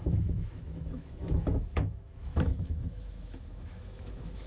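A few dull knocks and bumps as a large plastic CAK water tank is held up and shifted against the underside of a van, most of them in the first three seconds, then quieter.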